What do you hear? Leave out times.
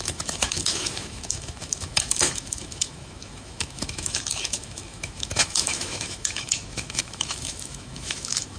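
A snap-off utility knife blade cutting shavings from a bar of soap.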